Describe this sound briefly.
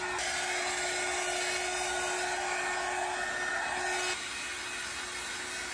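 Handheld pet hair dryer running: a steady high motor whine with rushing air.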